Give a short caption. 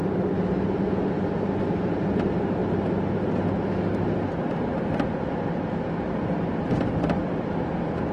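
Inside a car's cabin while driving on a wet, slushy road.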